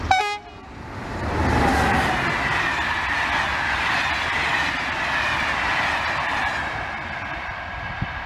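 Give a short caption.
Electric-hauled passenger train passing.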